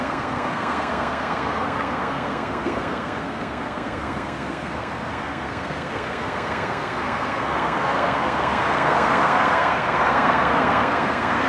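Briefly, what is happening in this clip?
Road traffic on a busy street.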